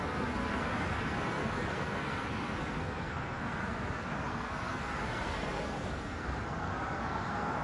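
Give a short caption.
Road traffic.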